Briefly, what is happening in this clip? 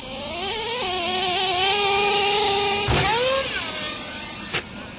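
Small two-stroke nitro glow engine of a radio-controlled monster truck running at high revs, its high pitch holding, dropping and climbing again as the throttle is eased and opened.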